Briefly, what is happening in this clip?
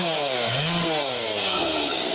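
Orange petrol chainsaw cutting through green branches.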